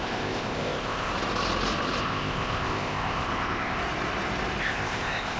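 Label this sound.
truck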